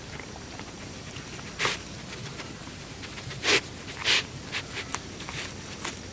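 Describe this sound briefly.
German Shepherd puppy taking treats close to the microphone: a few short scattered noises and sharp clicks.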